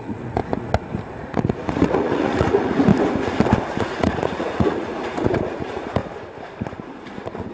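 Rustling and scraping with many irregular sharp clicks and knocks: a caver's gear and the handheld camera brushing and bumping against rock while moving through a tight cave passage. It fades away near the end.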